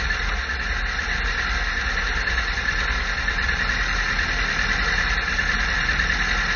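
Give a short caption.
Suzuki GSX-R sport bike's inline-four engine, heard from a camera mounted on its fairing.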